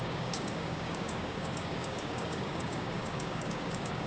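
Steady machine-like hum and hiss, with a quick run of faint, light ticks, about three or four a second, starting about half a second in.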